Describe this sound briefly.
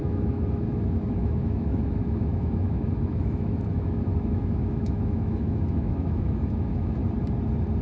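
Airbus A320 cabin noise: a loud, steady low drone of engines and airflow.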